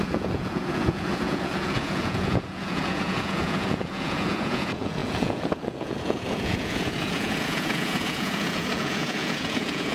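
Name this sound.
metal scraping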